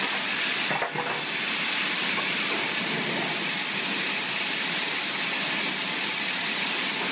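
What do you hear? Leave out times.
Sawmill machinery running: the steady, loud hiss and whine of saws and roller conveyors.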